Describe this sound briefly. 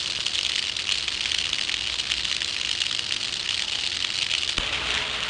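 Steady hiss with scattered crackles and clicks and a faint hum underneath: the surface noise of an old film soundtrack.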